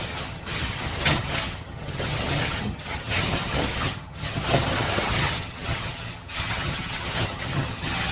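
Fabric rustling and swishing as the filled inner bag of a Fatboy bean bag is pulled out of its cover, in irregular swells, with a few light knocks.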